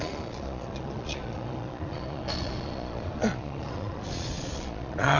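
A man breathing hard while holding a plank. A short hissing breath comes about four seconds in, then a loud puffed exhale near the end.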